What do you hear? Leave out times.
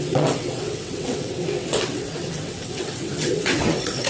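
Spices cooking in a kadai on a cooktop: a faint steady hum and light hiss, with a few soft clicks and taps.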